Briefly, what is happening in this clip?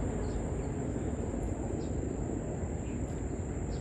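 Steady, high-pitched drone of insects over a low, even outdoor background noise, with a few faint short chirps scattered through.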